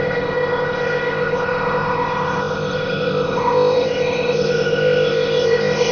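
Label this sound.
thickness planer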